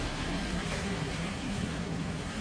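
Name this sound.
vehicle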